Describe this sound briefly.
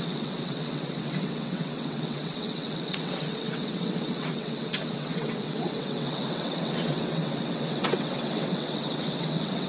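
Crickets and other night insects chirring steadily in several high-pitched bands, with a few short clicks scattered through.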